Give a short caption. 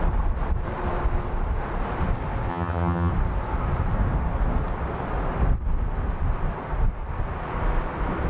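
Diesel freight locomotive approaching slowly at the head of an autorack train, its engine running steadily with a deep rumble, mixed with gusty wind on the microphone.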